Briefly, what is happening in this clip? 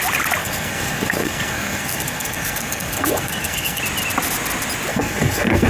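A sooty grunter being landed beside a kayak.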